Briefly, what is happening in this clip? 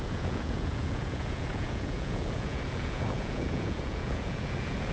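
Wind buffeting the microphone over the steady low rumble of a moving vehicle.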